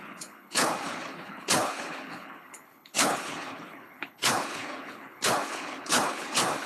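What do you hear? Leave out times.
Hi-Point .45 ACP blowback pistol fired in two strings of about nine and ten shots, each shot trailing off in echo. There is a pause between the strings with a single metallic clack.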